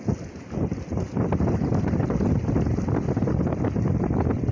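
Strong wind buffeting the microphone: a loud, gusty low rumble that grows heavier about one and a half seconds in.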